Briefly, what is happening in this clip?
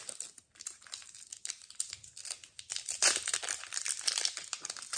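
Thin plastic wrapper crinkling as it is handled and torn open to take out modelling clay.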